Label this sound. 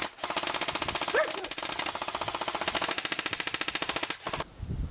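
gunfire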